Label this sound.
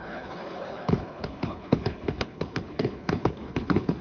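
fireworks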